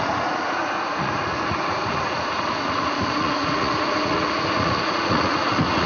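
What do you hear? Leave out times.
Sur-Ron X electric dirt bike pulling away.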